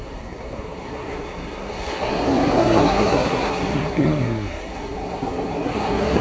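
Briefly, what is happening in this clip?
Surf on a sandy beach.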